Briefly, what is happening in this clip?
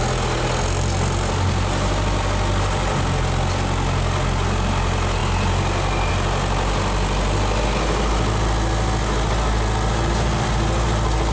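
Unimog engine running steadily, heard from inside the cab as the truck crawls over a rutted dirt track.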